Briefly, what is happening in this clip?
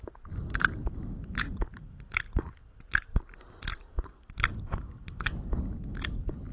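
Wet ASMR mouth sounds made right at the microphone with hands cupped around it.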